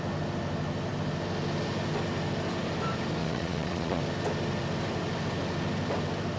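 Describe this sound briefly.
Bandit Model 90XP wood chipper's 74 hp Kohler diesel engine running.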